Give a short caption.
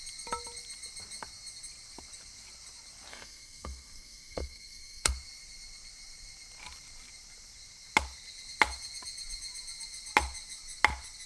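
Hatchet splitting firewood on a wooden chopping block.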